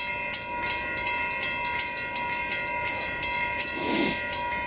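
Level-crossing warning bell ringing with evenly spaced strikes, about four a second, its tone hanging steady between strikes: the crossing signals are active for an approaching train. A brief rush of noise comes about four seconds in.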